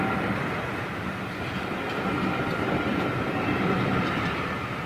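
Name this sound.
steam locomotive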